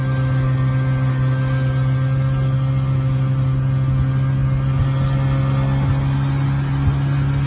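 Snowmobile engine running at a steady speed under way, a constant droning hum that holds one even pitch.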